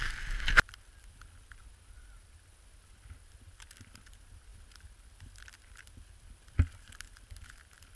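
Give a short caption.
Welsh corgi digging into packed snow with its paws.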